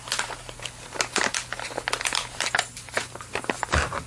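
Snack bag packaging crinkling in irregular crackles as the nut clusters are taken out of it, with a dull bump near the end.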